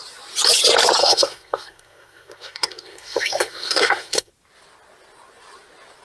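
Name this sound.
handling noise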